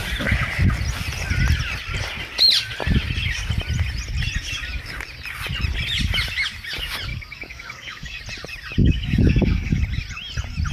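Many birds calling and chirping together in a busy chorus. Low rumbling bursts and knocks come through it now and then, loudest about a second in, about two and a half seconds in, and again around nine to nine and a half seconds in.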